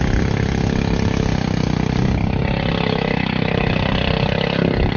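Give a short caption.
Small outrigger boat's engine running steadily, with wind and water noise.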